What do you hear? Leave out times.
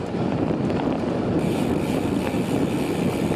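Wind buffeting the microphone of a camera riding on a moving bicycle, a steady rushing noise.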